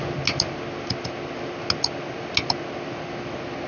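Computer keyboard spacebar pressed about four times, each press a faint pair of clicks, with near silence between.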